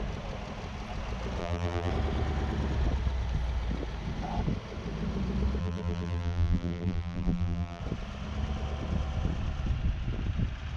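Mercedes G-Class V8 engine running at low revs as the off-roader crawls past over grass, the engine note rising and falling a little with the throttle.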